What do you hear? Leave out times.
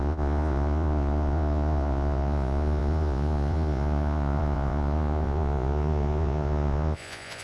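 Cessna 172 Skyhawk's four-cylinder piston engine and propeller running steadily, a low drone heard from inside the cockpit.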